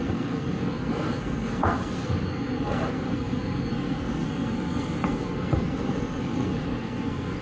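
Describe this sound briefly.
A few scattered knocks of a knife and a rack of ribs against a plastic cutting board during trimming.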